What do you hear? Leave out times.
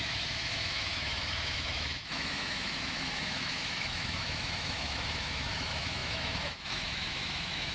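Pandan Bandsaw36 band sawmill cutting through a mahogany log: a steady, loud hiss of the blade in the wood over the low rumble of the running machine.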